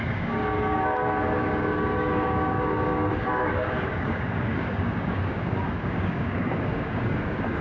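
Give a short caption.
Amtrak Silver Meteor passenger cars rolling past with a steady rumble of wheels on rail. The departing locomotives' horn sounds four chord blasts a little way off: two short ones.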